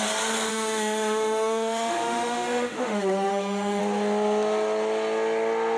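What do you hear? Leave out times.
Peugeot hatchback race car engine accelerating hard uphill. Its pitch climbs steadily and falls sharply at each gear change, several times over.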